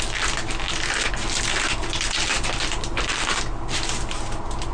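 Plastic bubble wrap crinkling and crackling under the hands as it is pressed and handled on tissue paper, in irregular crackles.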